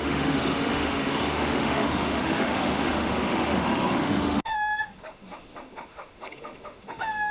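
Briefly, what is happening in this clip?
Bobcat E45 mini excavator's diesel engine running steadily with a low hum while it lifts and places logs.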